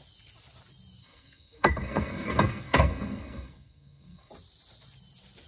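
A few knocks and clunks of a rubber-coated Unistrut channel bar being set down on a roof rack, the loudest about two and a half seconds in.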